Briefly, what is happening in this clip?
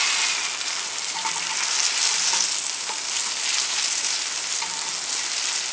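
Shredded pumpkin pancakes sizzling steadily in oil on a cast-iron pot-lid griddle, with a few sharp taps and scrapes of the metal spatula and wooden turner against the lid.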